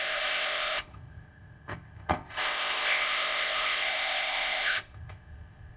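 Dremel cordless screwdriver running in two bursts as it drives in the bracket screws, a shorter one at the start and a longer one in the middle whose pitch steps up as it goes. A few light clicks fall between the runs.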